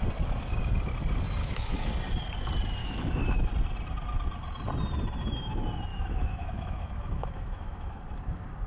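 Blade 360 CFX electric RC helicopter spooling down after touching down. The motor and rotor whine falls steadily in pitch as the main blades slow almost to a stop.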